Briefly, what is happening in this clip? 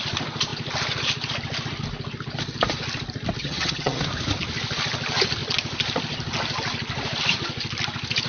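Outrigger fishing boat's small engine idling steadily, with scattered knocks and clicks on deck.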